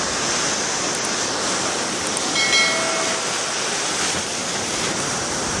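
Steady wash of ocean surf on a beach, with a short high-pitched tone about two seconds in.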